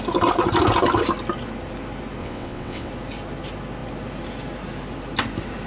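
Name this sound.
water tap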